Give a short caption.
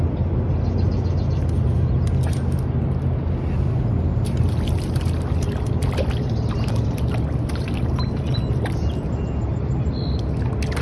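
Steady low outdoor rumble.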